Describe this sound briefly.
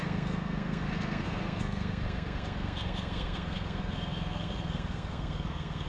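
Steady road noise from a vehicle moving along a rain-wet road: tyres hissing on the wet asphalt over a low, even engine hum.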